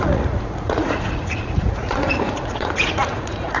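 Tennis ball struck by racket strings during a doubles rally on a hard court: a few sharp, separate pops about a second apart, the loudest about two seconds in.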